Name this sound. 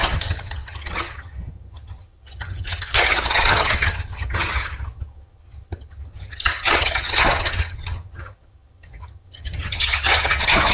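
card pack wrapper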